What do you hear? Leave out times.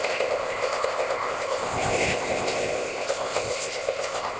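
Indian Railways passenger coaches running past at speed: a loud, steady rush and rattle of steel wheels on the rails.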